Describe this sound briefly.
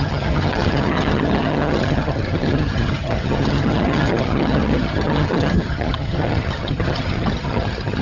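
Mountain bike riding down a dirt singletrack: tyres rumbling over dirt and roots and the bike rattling, under wind buffeting the microphone.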